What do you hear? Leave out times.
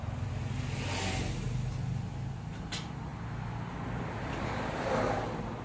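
Steady low rumble of road traffic.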